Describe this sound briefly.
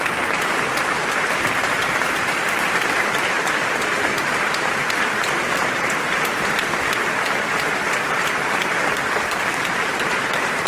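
Audience applause.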